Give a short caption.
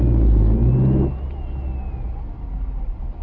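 Car engine and traffic rumble heard from inside a car cabin.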